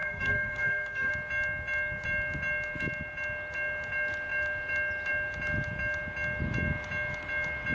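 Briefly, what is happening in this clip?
A few short horn blasts from the approaching CN Brandt diesel hi-rail truck.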